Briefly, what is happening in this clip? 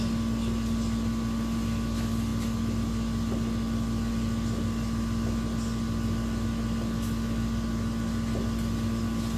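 Steady room hum with a constant low drone, with a few faint taps and squeaks of a marker writing on a whiteboard.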